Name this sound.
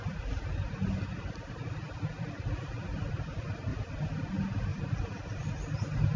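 keyboard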